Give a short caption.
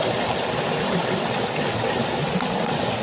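A steady rush of shallow river water.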